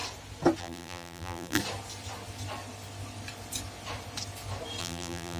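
Scattered small clicks and taps from a phone circuit board being handled in a spring-loaded metal PCB holder, with two sharper clicks about a second apart near the start.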